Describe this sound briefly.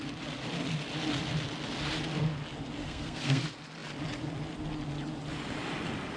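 A swarm of wild honeybees buzzing in a steady low hum, with a hiss over it and a couple of brief clicks.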